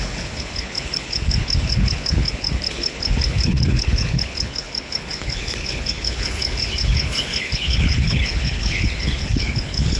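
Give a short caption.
A cricket chirping in a steady, high, evenly pulsed rhythm.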